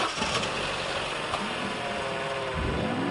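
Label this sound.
car engine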